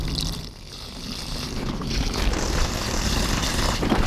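Water sprinkling from a plastic watering can's rose onto the soil of potted citrus trees, a steady soft splashing hiss that dips briefly about a second in and runs stronger from about two seconds in.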